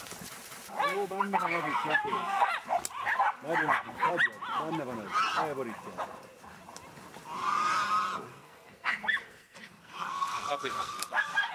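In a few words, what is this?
wild boar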